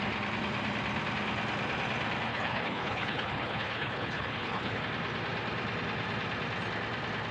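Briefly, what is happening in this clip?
Large bus engines idling close by, a steady low running.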